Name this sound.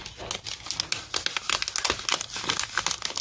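plastic packet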